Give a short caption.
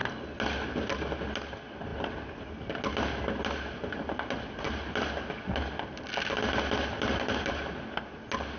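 Many fireworks going off at once.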